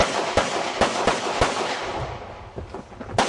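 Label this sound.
gunshot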